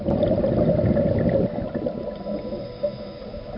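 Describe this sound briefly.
Underwater bubbling and gurgling, heard with the microphone underwater: a scuba diver's exhaled air bubbles rushing and crackling.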